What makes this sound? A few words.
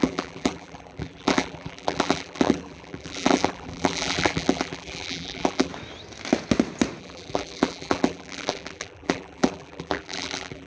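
fireworks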